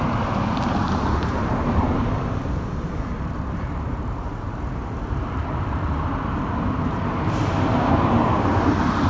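Road traffic: cars passing on the street, the tyre and engine noise swelling near the start and again from about seven and a half seconds in.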